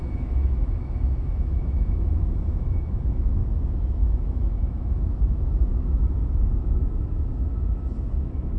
Des Plaines Ave., under the viaduct